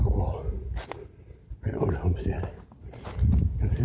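Footsteps crunching through dry fallen leaves, in uneven bursts about every second or so, with the rustle and knock of a hand-held phone moving.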